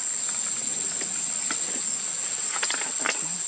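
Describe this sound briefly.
Steady high-pitched insect drone, like crickets or cicadas.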